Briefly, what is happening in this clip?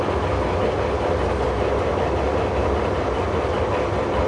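Diesel engine of a Harzkamel, the narrow-gauge diesel locomotive of the Harz narrow-gauge railways, running steadily as the locomotive rolls slowly along, heard from its cab: an even drone with a steady hum over a low rumble.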